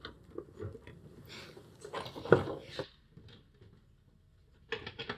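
Handling noise from a mini-split air conditioner's plastic indoor unit being lifted and hung on its wall mounting bracket: light knocks and rustling, a sharper knock about halfway through, and a quick run of clicks near the end.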